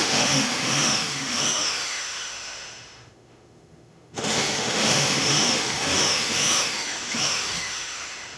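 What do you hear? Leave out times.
Corded electric drill running a 5 mm bit through the metal end bracket of a fan motor housing, enlarging two pilot holes.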